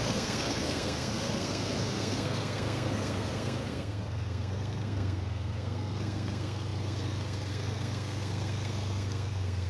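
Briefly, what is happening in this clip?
A vehicle engine running at a steady low hum under a rushing noise of floodwater and rain.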